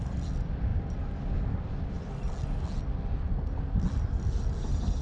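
Spinning fishing reel being cranked in three short spells. A steady low rumble of wind on the microphone runs under it.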